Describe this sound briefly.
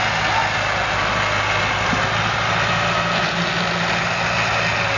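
Engine of a sugarcane grab loader running steadily while it works, a continuous low engine note with a steady higher whine above it.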